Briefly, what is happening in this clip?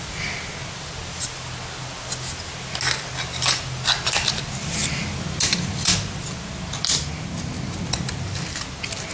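Thin carbon-fibre frame plates of a Robocat 270 quadcopter kit clicking and clacking against each other and the table as they are handled and set down, with scattered sharp ticks.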